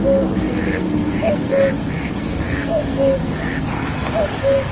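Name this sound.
animal call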